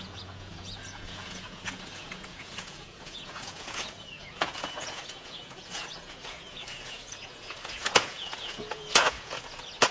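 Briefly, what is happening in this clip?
Birds chirping, many short high calls.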